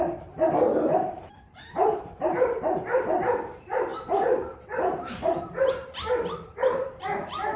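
Dog barking over and over, about two barks a second.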